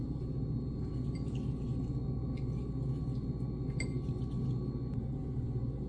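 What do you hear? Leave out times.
A handful of faint, short clinks of ceramic and glass kitchenware over a steady low hum.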